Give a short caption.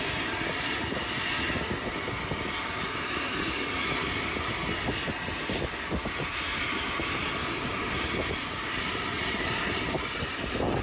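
Jet aircraft engine noise on an airport apron.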